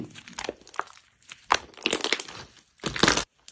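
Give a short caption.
Clear blue slime with green beads being stretched and pulled by hand, giving a run of sticky clicks and crackling pops.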